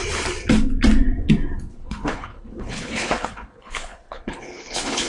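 Clear plastic protective film on a diamond painting canvas rustling and crinkling as hands brush and smooth across it, in a series of short, irregular swishes with a brief lull a little after the middle.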